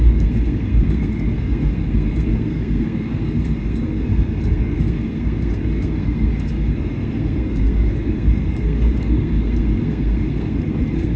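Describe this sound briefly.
Cabin noise inside a Boeing 737-800 taxiing: the CFM56-7B engines' steady low rumble at taxi power with a faint steady whine, and occasional light clicks.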